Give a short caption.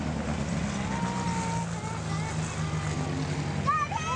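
Stock car engines running steadily as the cars lap a dirt track, a continuous low drone.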